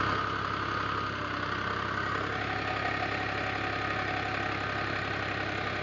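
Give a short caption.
Swaraj 834 XM tractor's three-cylinder diesel engine running under load as the driver tries to drive the bogged tractor and trailer out of deep sand, the rear wheel spinning.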